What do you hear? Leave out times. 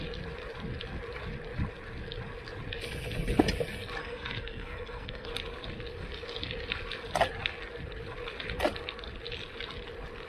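Gravel bike rolling fast on a packed dirt road: a steady rumble of tyres on dirt with wind noise and a steady hum, broken by a few sharp knocks as the bike hits bumps.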